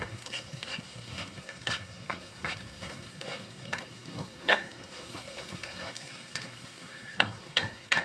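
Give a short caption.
Chopped vegetables sizzling in oil in a pan while a metal spatula scrapes and taps against the pan.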